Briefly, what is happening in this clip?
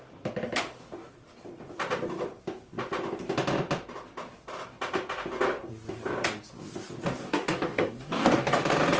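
Indistinct voices of several people talking in a small room, unclear and overlapping, with scattered knocks and handling clatter.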